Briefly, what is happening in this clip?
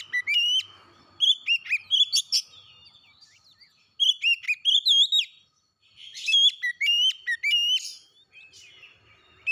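Oriental magpie-robin singing.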